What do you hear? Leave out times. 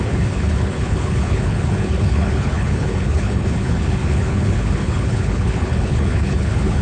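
Steady rush and hum inside a Boeing 757-300 cabin parked at the gate, from the air conditioning and aircraft systems, with a faint steady tone. The engines are not yet spooling up.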